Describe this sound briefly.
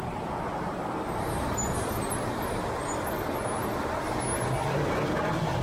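Car driving on city streets: a steady rumble of engine and road noise that grows gradually louder.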